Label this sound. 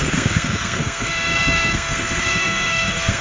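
rotary tool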